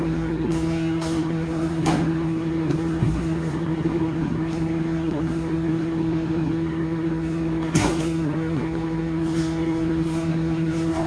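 Kenwood microwave oven running a heating cycle: a steady hum, with a couple of faint clicks about two and eight seconds in.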